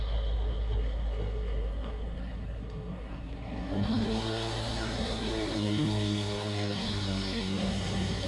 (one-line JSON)
{"title": "walsdorf, gaardewee, street construction", "date": "2011-09-18 16:25:00", "description": "In the village at noon. The sound of a passing by construction wagon and other engines that are busy working on a new street surface.\nWalsdorf, Gaardewee, Straßenarbeiten\nGegen Mittag im Dorf. Das Geräusch von einem vorbeifahrendem Baufahrzeug und andere Motoren, die fleißig an einem neuen Straßenbelag arbeiten.\nWalsdorf, Gaardewee, travaux urbains\nMidi au village. Le bruit d’un véhicule de travaux qui passe et d’autres engins occupés à réaliser un nouveau revêtement pour la chaussée.", "latitude": "49.93", "longitude": "6.17", "altitude": "395", "timezone": "Europe/Luxembourg"}